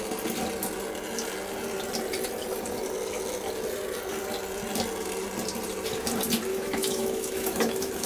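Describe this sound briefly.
A shower running: water spraying from a hand-held shower head onto a person and a tiled shower tray.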